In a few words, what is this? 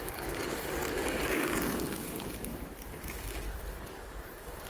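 inline skates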